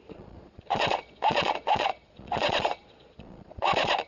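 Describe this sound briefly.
Airsoft AK replica rifle firing six short bursts.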